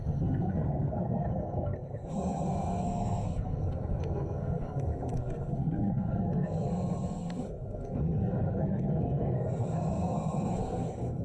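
Scuba diver breathing through a regulator underwater: three hissing inhalations a few seconds apart, each followed by a long rumble of exhaled bubbles.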